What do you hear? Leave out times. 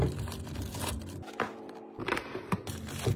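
Plastic wrappers on snack cakes crinkling as the wrapped cakes are handled and set down one after another in a clear plastic bin, with small clicks and taps throughout.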